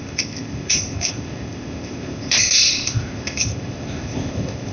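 Wire strippers working an insulated wire: a series of sharp clicks and snips, the loudest a little past halfway with a short ringing tail.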